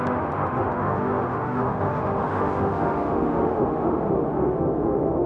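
Steady outdoor rumble, a noisy haze with no clear rhythm or pitch; near the end it abruptly turns brighter at an edit in the audio.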